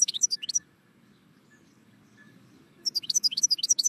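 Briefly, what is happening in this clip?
European goldfinch singing.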